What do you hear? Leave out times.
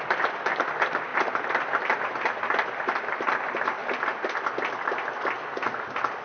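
An audience applauding.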